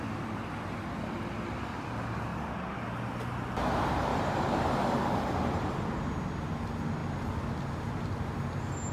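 City street traffic noise: a steady rumble of passing vehicles that grows louder about three and a half seconds in.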